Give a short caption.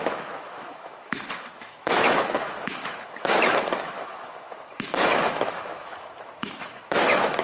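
Pyrotastic firework firing aerial shots one after another.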